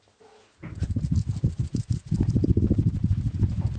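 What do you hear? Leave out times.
Hands massaging a man's hair and scalp.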